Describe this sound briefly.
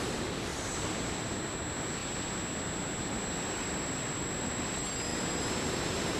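Steady rush of air and motor noise picked up by the onboard camera of an RC plane in flight.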